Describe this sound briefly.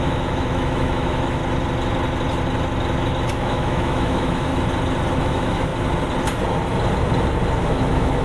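Detroit Diesel Series 50 diesel engine of a 1989 Gillig Phantom transit bus running at a steady speed. Short hisses of air brakes come several times.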